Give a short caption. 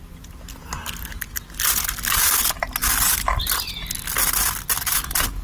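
Aluminium foil crinkling in short, irregular bursts as a foil-covered plate of chopped vegetables is handled, with a plastic spatula scraping chopped onion off it.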